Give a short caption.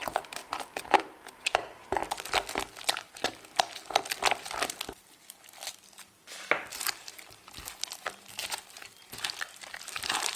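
Sticky foamy slime mix being stirred with a spatula in a glass bowl.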